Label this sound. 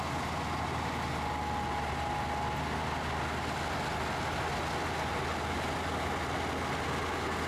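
bulldozer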